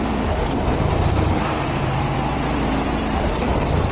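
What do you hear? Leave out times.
Norwood LumberMate 2000 portable band sawmill running, its gas engine steady as the band blade saws boards off a white oak cant.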